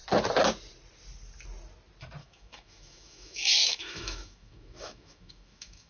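Handling noises: the clear plastic blister pack crinkling as it is picked up and moved, a brief louder rustle about three and a half seconds in, and scattered small clicks as a tape measure is brought over the box.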